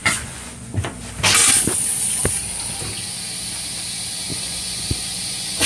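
Stainless steel toilet in a Metro-North M7 railcar restroom flushing. After a few clicks, a hissing rush of water starts about one and a half seconds in and holds steady, and a second louder burst comes near the end.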